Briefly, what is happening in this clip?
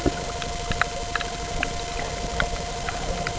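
Underwater sound picked up by a submerged camera: a steady low hum and water rumble, with sharp clicks scattered all through, the crackle typical of a shallow reef.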